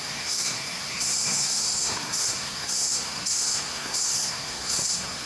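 Insects chirping in short, high-pitched buzzing bursts that repeat irregularly, roughly one or two a second.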